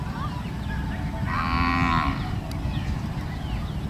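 A cow moos once, a short call about one and a half seconds in, over a steady low rumble.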